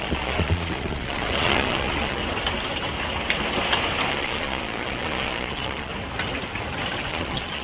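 Heavy rain beating on a motorhome's windscreen and body, heard from inside the cab: a steady hiss with scattered drop ticks, swelling a little about one and a half seconds in.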